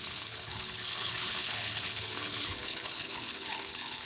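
Diced boiled potatoes and chopped garlic frying in hot olive oil in a nonstick pan, a steady sizzle as they crisp.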